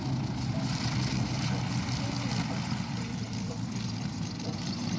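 Avro Lancaster bomber's four Merlin V12 piston engines and propellers running steadily as the plane rolls along the runway after landing.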